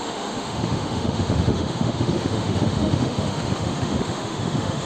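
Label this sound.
stream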